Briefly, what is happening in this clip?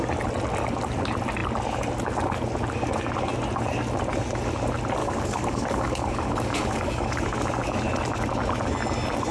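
A pot of fish-and-greens soup boiling steadily on the stove, a dense stream of small bubbling pops, with a steady low hum underneath.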